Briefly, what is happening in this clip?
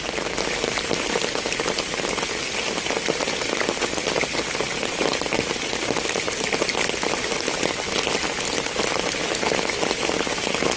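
Steady rain falling on a surface, with many individual drops tapping close by over an even hiss.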